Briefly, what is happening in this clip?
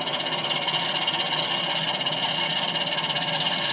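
Sound decoder in a model CNJ DRX6-4-2000 double-ender locomotive playing a diesel engine idling, through the model's small onboard speakers.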